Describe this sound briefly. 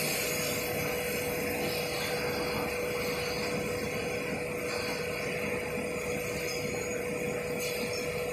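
Glass bottle production line machinery running: a loud, constant hiss with a steady hum.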